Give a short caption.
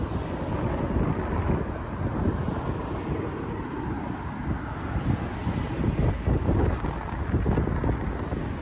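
Wind buffeting the microphone over the steady noise of city street traffic.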